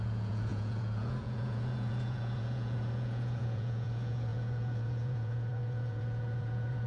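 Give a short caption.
Crawler bulldozer's diesel engine running steadily with a low, even hum while it pushes sand.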